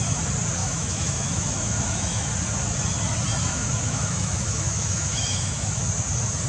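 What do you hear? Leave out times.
Steady outdoor background noise: a low rumble under a constant high-pitched hiss.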